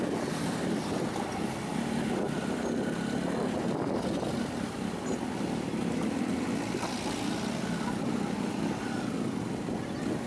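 Two-wheeler traffic heard from a moving vehicle: scooter and motorcycle engines running steadily, mixed with wind and tyre noise.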